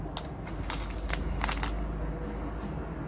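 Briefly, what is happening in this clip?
Packaged products being handled and rummaged through in a gift box.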